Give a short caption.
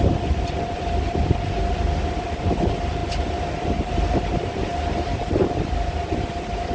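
Ferry engine running steadily: a low rumble with a constant droning tone above it.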